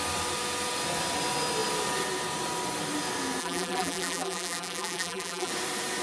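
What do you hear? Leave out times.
Haas VF-2SS vertical machining centre running.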